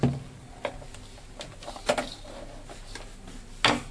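A few scattered light clicks and knocks as test leads and a plastic clamp meter are handled on a workbench, with the loudest click near the end.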